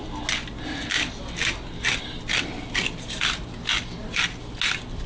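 Hand pepper mill grinding peppercorns: a short rasping grind with each twist, about twice a second.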